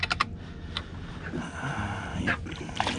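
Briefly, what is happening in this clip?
Spinning reel and line working as a hooked tautog is brought to the surface.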